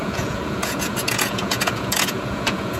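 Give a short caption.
A wooden spoon stirring shell pasta in a stainless steel saucepan: faint, irregular scrapes and clicks.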